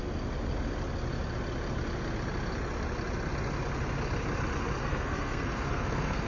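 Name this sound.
bus engine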